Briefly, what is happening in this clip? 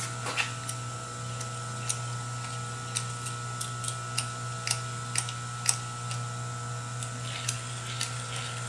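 Steady low hum with light, scattered clicks and scrapes of a hand deburring tool worked around the edges of the bolt holes in a Ford Golden Jubilee tractor's rear axle bearing hub.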